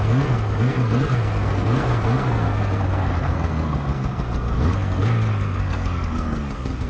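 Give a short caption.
Polaris Switchback Assault snowmobile's two-stroke engine running at low revs while the sled creeps forward.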